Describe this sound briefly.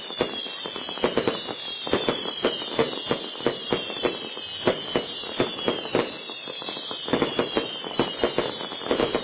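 Fireworks display: a steady run of bangs and crackling pops.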